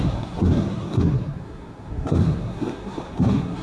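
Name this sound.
thumps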